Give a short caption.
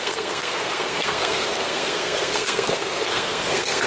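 Sea water splashing and lapping around a sea kayak as it is paddled, with the paddle blades dipping into the water and swell washing against the rocks; a steady wash of water with many small, sharp splashes and drips.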